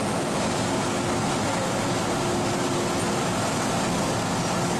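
MTR M-Train standing at an underground station platform: a steady, even rush of the train's onboard equipment and station noise, with a faint hum that comes and goes.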